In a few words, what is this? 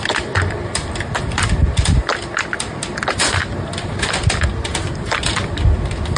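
clicking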